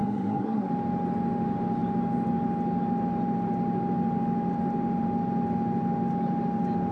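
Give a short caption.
Class 158 diesel multiple unit's underfloor diesel engine and transmission running under power, heard from inside the carriage as a steady whine over a low drone.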